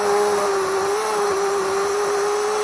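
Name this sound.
chainsaw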